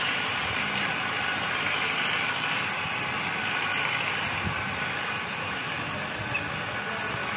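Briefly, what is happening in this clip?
Universal 640 DTC tractor's four-cylinder diesel engine working under load as it pulls a two-furrow reversible plough.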